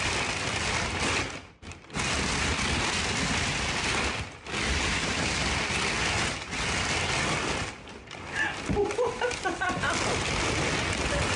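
Large sheets of white packing paper rustling and crinkling as they are pulled out of a box and tossed aside, in stretches broken by short pauses. A brief vocal sound is heard about eight and a half seconds in.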